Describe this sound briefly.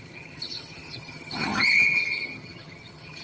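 Two loud, high bird calls.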